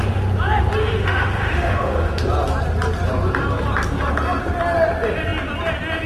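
Indistinct shouts and talk from voices on and around a football pitch, over a low steady rumble, with a couple of brief sharp knocks.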